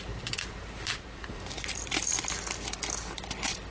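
A plastic bag crinkling as small crystal nail rhinestones are tipped into a small clear plastic jar, with a light clattering and tinkling of the stones. There are a few sharp clicks near the start and about a second in.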